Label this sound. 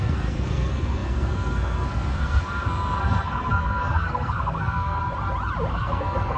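siren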